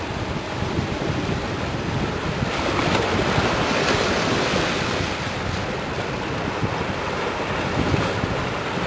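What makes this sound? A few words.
wind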